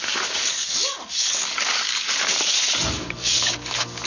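Sheets of paper being handled and slid off a concrete step, rustling in short bursts; a low steady hum starts about three seconds in.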